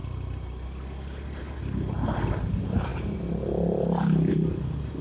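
Motorcycle engine running steadily while riding. From about two seconds in, a louder rushing noise builds and is loudest a little after four seconds.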